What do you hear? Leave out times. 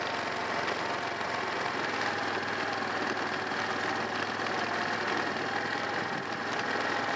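Yamaha Kodiak ATV's single-cylinder four-stroke engine running steadily under way, heard from the rider's seat while it tows a loaded sled.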